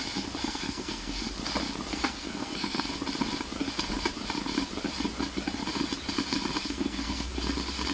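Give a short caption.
Oxalic acid boiling inside the heated copper tube of a homemade oxalic acid vaporizer.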